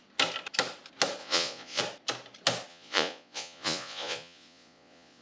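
Scissors snipping through rigid white plastic tubing: a quick run of sharp snips, about two or three a second, that stops about four and a half seconds in.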